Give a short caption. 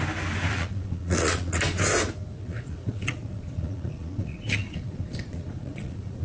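Close-miked eating of kimchi ramen: a person chews and slurps noodles.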